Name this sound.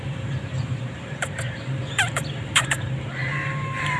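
cat eating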